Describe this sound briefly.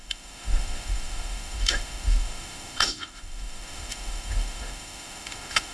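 Shotgun shots.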